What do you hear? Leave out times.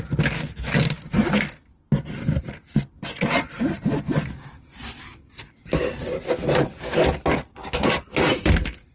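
A toilet's cardboard shipping box being handled and opened: irregular rubbing and scraping of cardboard, broken by several sharp knocks and thumps.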